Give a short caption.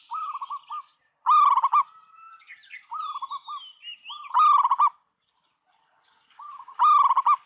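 Zebra dove (perkutut) cooing: phrases of rolling coos.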